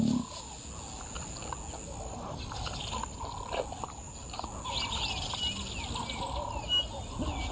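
Several birds calling and chirping in a dense natural chorus over a steady high-pitched drone, with a few clear whistled notes in the second half.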